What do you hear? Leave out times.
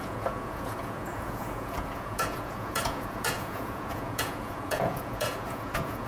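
Wire potato masher mashing boiled potatoes and cooked haddock in a stainless steel pot, its metal clicking and knocking against the pot in irregular sharp taps.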